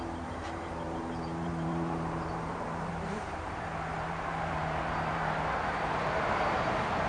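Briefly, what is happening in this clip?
Outdoor ambience: a steady low machine hum, like a motor running at a distance.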